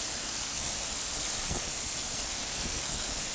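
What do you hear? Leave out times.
A swollen river in spate, its fast brown floodwater rushing with a loud, steady noise.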